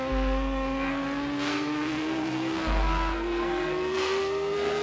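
BMW S1000RR inline-four superbike engine at full throttle, its pitch climbing steadily as it pulls hard through one long gear.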